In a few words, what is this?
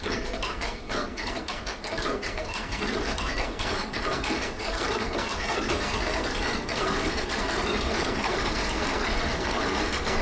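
crackling noise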